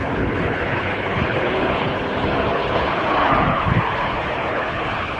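An aircraft flying over, its engine sound swelling to a peak about three and a half seconds in and then fading.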